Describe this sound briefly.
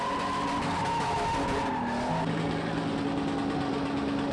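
Toyota Tacoma pickup drifting: the engine revs rise and fall over and over while the rear tires squeal steadily as they spin and smoke on the pavement.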